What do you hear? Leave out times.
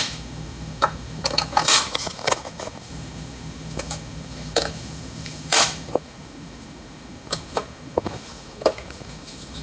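Irregular plastic clacks and knocks from a puzzle dog toy as a corgi works its pieces.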